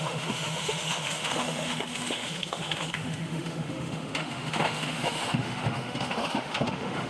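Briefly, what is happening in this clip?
Broken stone clattering and knocking as a hydraulic excavator's bucket works through quarry rock. The knocks come irregularly and sharply, over the excavator's steady engine hum.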